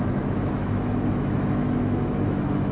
Altenessen - Süd, Essen, Deutschland - essen, zeche carl, backstage, refrigerators
In der Zeche Carl in der Künstlergarderobe. Der Klang der Kühlschränke.
At the backstage area of the cultural venue Zeche Carl. The sound of the refrigerators.
Projekt - Stadtklang//: Hörorte - topographic field recordings and social ambiences
Essen, Germany, 10 May 2014